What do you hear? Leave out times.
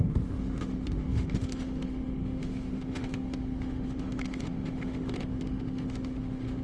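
Idling car engine humming steadily, heard from inside the cabin.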